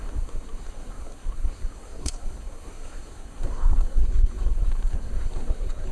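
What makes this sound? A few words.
wind noise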